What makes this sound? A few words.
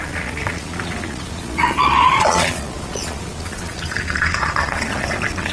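pouring water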